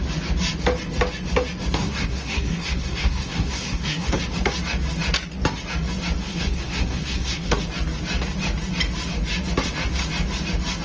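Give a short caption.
Power hammer pounding a red-hot steel hammer head held in tongs on its anvil, striking in rapid repeated blows over the steady hum of its motor.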